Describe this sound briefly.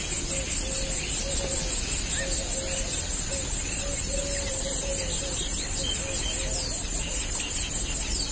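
Pond-side insect chorus: a steady, high trilling.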